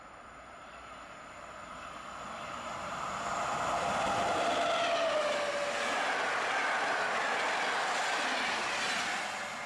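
PKP InterCity passenger train hauled by an EP07 electric locomotive passing at speed. It builds as it approaches, is loudest from about three and a half seconds in as the coaches roll by with steady wheel clatter and a tone that drops in pitch, then eases as the last coach draws away near the end.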